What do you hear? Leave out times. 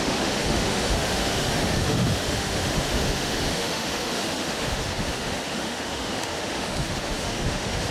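Strong hurricane wind gusting through tall trees, a steady rushing noise that swells and eases, with the wind buffeting the microphone.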